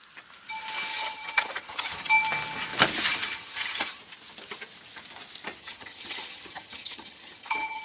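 Small metal bell on a goat's neck clinking three times as the goat feeds, each strike ringing briefly, with rustling and crackling of fern fronds in between.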